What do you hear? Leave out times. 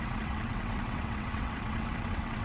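First-generation Dodge Cummins 5.9 L 12-valve inline-six turbo diesel idling steadily after a cold start, heard from inside the cab through its hood stack.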